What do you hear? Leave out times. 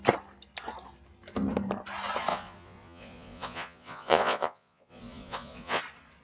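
A car tire rolling over and crushing blocks of floral foam, a run of sharp, irregular crunches as the foam breaks and crumbles. After a short break, sharper cracks come as the tire rolls onto plastic freeze-pop tubes and bursts them.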